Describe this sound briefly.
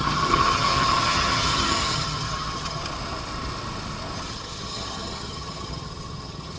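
Lance Havana Classic 125 scooter's small single-cylinder four-stroke engine running while riding in traffic, mixed with wind and road noise.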